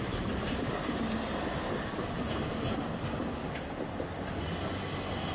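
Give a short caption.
Two-car JR Kyushu KiHa 47 diesel railcar set rolling slowly through yard trackwork, its diesel engines running, with high wheel squeals coming and going.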